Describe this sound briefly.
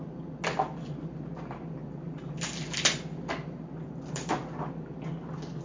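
Boiled crab leg shells being cracked and snapped apart by hand: a string of irregular sharp cracks.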